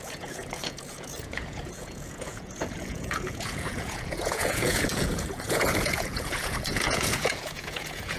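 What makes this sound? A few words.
landing net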